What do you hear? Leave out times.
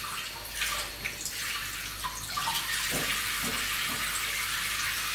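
Tap water running steadily into a sink.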